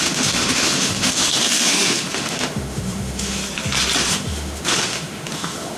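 Clear plastic bag crinkling and rustling as a scope cover is unwrapped and handled, with sharper crackles here and there.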